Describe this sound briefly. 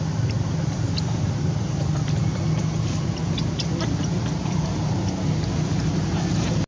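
A steady low rumble.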